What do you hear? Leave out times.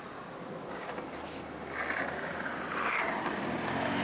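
A motor vehicle passing in street traffic.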